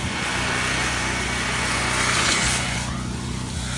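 Portable generator's engine running steadily, a constant low drone.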